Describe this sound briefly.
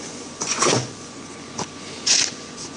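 White protective wrapping around a camcorder being handled and pulled open, crinkling.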